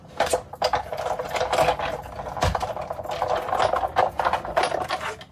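Big Shot die-cutting machine being hand-cranked, with the plate sandwich and dies rolling through the rollers in a steady grinding run with many small clicks and one sharp knock near the middle. It stops shortly before the end.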